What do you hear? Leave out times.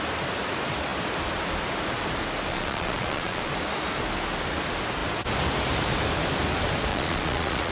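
Steady rushing of water in a mountain stream, an even hiss with no separate splashes or strokes.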